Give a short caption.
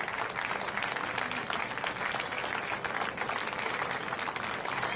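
Audience applauding, many hands clapping together.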